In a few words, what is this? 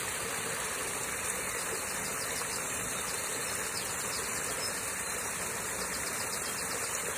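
stream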